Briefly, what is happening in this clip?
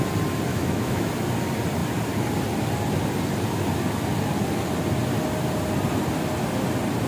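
Large waterfall in heavy flow, white water pouring over rock ledges and churning below, making a steady, unbroken rush.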